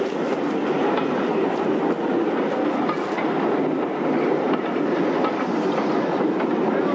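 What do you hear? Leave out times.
Steam-hauled passenger train rolling past close by, a steady rumble from the coaches with the wheels clicking over rail joints.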